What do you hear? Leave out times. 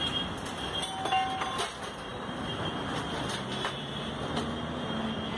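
Steady road traffic noise.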